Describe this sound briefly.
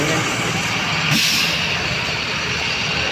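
Steady road-vehicle noise heard from inside a car.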